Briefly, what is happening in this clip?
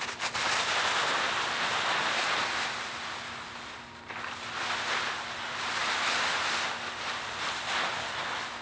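Dry fallen leaves crunching and crackling as a dog plunges and digs through a big leaf pile.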